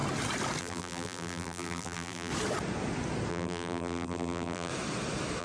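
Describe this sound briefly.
Steady wash of ocean surf with wind buffeting the microphone.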